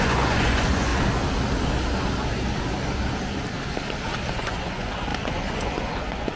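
A passing road vehicle fades away. From about halfway through, a few light, irregular footstep clicks come through.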